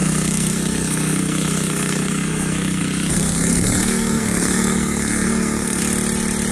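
Small portable petrol-engine water pump running steadily at an even speed while pumping water through the hose.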